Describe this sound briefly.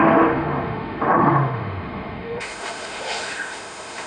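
A softball bat hitting the ball, first slowed down.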